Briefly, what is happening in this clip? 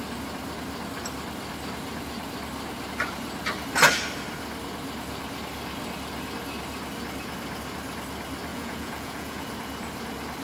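Heavy diesel engine of a log-loading excavator running steadily. Three short sharp noises rise above it during the loading.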